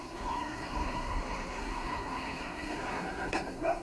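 Pitched softball smacking into the catcher's mitt: a single sharp pop about three and a half seconds in, over faint background voices from the stands.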